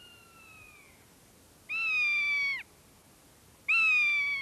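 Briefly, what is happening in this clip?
A bird of prey calling.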